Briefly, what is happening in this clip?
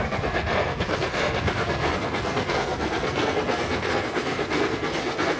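LNER A3 Pacific No. 4472 Flying Scotsman hauling a passenger train, its steam exhaust beating in a quick, even rhythm that grows louder as the locomotive draws near.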